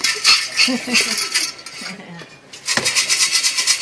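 Sticks rattling in metal omikuji boxes, with a brief scrape of a small wooden drawer. About three seconds in it turns to a fast, steady rattle.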